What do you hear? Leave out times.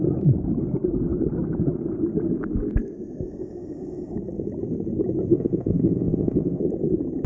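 Muffled underwater gurgling and rushing of a scuba diver's breathing bubbles, picked up underwater by the camera, swelling and fading in slow cycles.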